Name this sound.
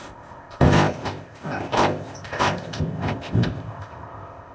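car body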